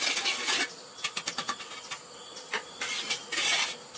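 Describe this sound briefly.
Steel trowel scraping and smoothing wet mortar over brickwork and a concrete counter edge, in quick irregular strokes with a few short pauses.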